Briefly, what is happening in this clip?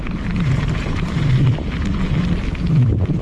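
Wind rushing over the microphone and a mountain bike's tyres rolling along a dirt trail, a steady loud noise as the bike is ridden.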